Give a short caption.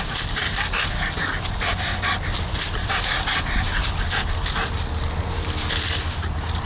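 A dog rolling on its back in dry leaf litter, the leaves crackling and rustling in many short bursts while the dog pants.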